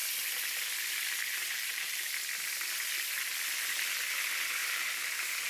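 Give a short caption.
Small lambari fish frying in hot oil.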